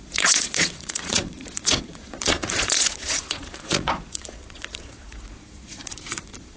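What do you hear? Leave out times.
Hands squeezing, folding and pressing glossy slime mixed with glitter: sticky crackles, pops and squelches. These come in spells of handling with quieter pauses between.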